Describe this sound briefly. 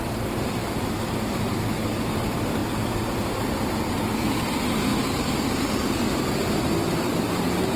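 Heavy city traffic close by: diesel buses running and idling alongside, a loud steady rumble with a wavering engine hum.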